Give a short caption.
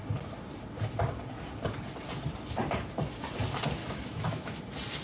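Handling noises.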